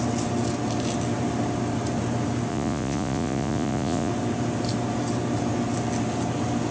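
Steady mechanical hum of kitchen equipment, with a few faint ticks and scrapes of a knife cutting along a flounder's bones.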